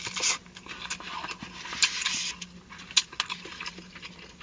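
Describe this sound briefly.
Close-up chewing and biting of grilled beef and broken rice, with many short wet clicks and crackles from the mouth.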